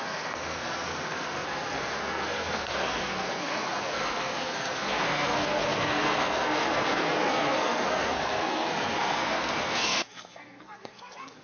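Spring water at the source of the Warta river running through a shallow, narrow stone-lined channel: a steady rushing hiss that swells a little midway and cuts off abruptly about nine and a half seconds in.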